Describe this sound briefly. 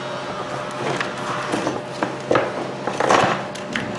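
Hands handling a Makita hammer drill's plastic rear housing and power cord during reassembly: scattered clicks, knocks and rustling.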